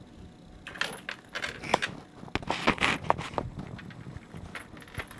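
A pocketbook being rummaged by a Java macaque: clinking and rattling of zipper pulls and metal hardware with rustling. The clicks start about half a second in, are thickest around the middle, and thin out to a few faint ticks near the end.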